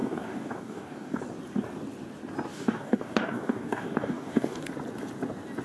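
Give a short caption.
Fireworks display heard from afar.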